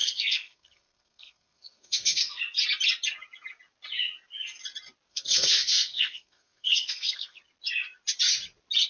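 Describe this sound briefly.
Budgerigars chattering and chirping in quick, high bursts with short pauses between them.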